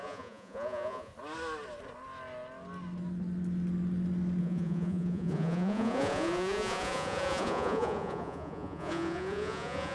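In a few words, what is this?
race car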